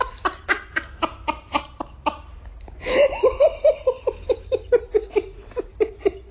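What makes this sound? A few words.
laughter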